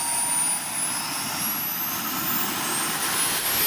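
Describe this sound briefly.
PST 600R model jet turbine running on the ground with a steady high whine.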